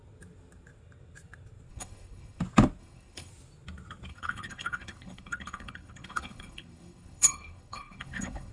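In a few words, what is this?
glass stirring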